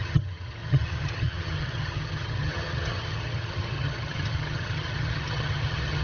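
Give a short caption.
Off-road vehicle engine running steadily while driving a dirt trail, a low drone throughout.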